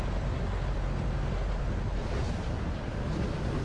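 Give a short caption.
A Piper PA-18 Super Cub floatplane's 150-horsepower engine and propeller running steadily, with wind buffeting the microphone and water rushing along the float as the plane moves across the lake.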